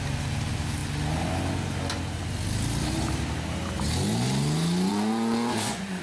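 Mercedes 4x4's engine pulling hard at steady low revs as it climbs a muddy, stepped slope, then revving up about three and a half seconds in. The engine note rises, dips briefly near the end, and rises again.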